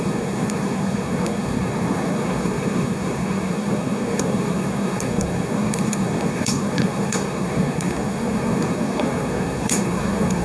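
Lock pick working the pin stacks of an ASSA Ruko Flexcore high-security cylinder held under tension: faint scattered metallic ticks, with a few sharper clicks in the second half, over a faint steady hum.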